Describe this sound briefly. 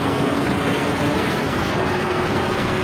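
Yamaha RX-King's 135 cc two-stroke single-cylinder engine running under way with its stock catalytic silencer.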